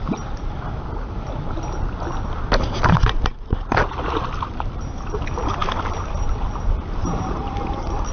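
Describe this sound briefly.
A canoe drifting on a river, water moving along the hull, with a few sharp knocks of gear against the boat.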